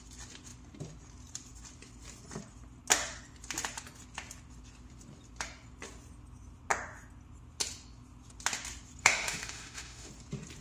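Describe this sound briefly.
Pressed powder blocks being crushed by hand: a series of dry, sharp crunches at irregular intervals, some trailing into a brief crumble.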